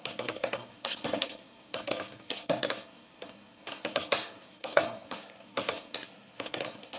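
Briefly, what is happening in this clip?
Typing on a computer keyboard.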